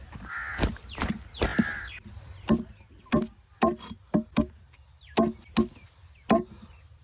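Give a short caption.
Heavy cleaver chopping through a large fish on a wooden log chopping block.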